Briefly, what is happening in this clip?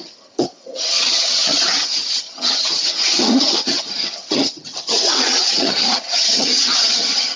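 Cardboard shipping box being opened by hand: a few short taps and knocks.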